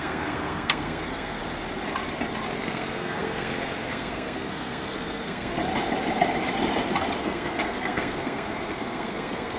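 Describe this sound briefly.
Red articulated Tatra KT4 trams running on the rails through a street junction, mixed with steady road traffic.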